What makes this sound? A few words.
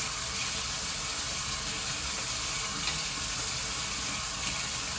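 water tap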